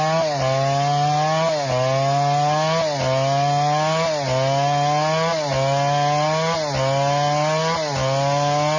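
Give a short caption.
New West 707 two-stroke chainsaw with a 36-inch Oregon bar ripping a log lengthwise into planks.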